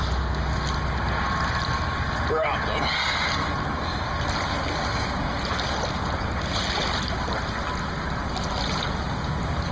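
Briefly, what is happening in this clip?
Steady low outdoor rumble of wind on the microphone at the water's edge.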